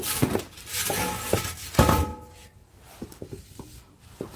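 Metal clanks and knocks from handling a scrap two-layer radiator. A few strikes ring briefly, the loudest about two seconds in, followed by lighter taps.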